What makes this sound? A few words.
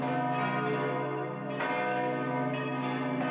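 church bell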